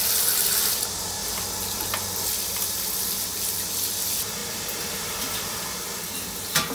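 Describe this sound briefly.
Water spraying from a hose spray nozzle onto potted plants and their soil.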